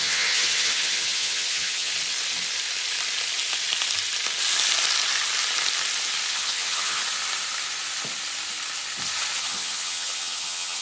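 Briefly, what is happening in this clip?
Pieces of venison sizzling in hot oil as they brown.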